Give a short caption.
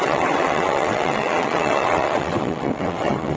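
Express train hauled by a WAP-4 electric locomotive running through a station at high speed without stopping.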